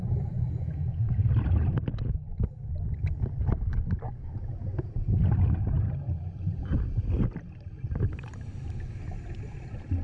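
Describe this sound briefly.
Scuba breathing heard through an underwater camera.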